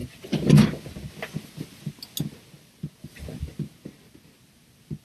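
A loud bump about half a second in, then a string of soft, irregular low thuds: a person knocking against the desk and microphone while getting up, then stepping away from the chair.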